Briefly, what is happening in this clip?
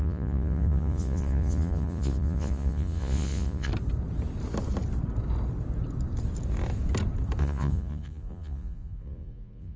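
Wind rumbling on the microphone, with scattered clicks, knocks and light rattles from fishing gear being handled on a kayak.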